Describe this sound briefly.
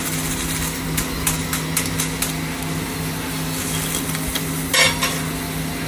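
Wire-mesh skimmer clinking against a wok of frying oil as fried dal vadas are lifted out.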